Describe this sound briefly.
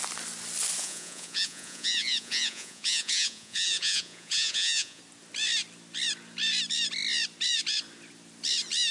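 A flock of parrots squawking in flight.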